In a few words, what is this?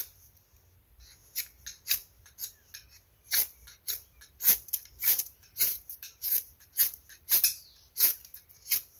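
ferro rod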